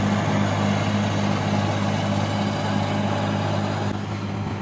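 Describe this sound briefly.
Diesel tractor engine running steadily under load while puddling a flooded paddy field, a low droning hum with a fast, even pulse.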